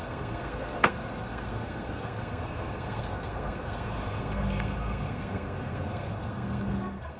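Steady street traffic noise with a low engine hum, faint background voices, and one sharp click about a second in.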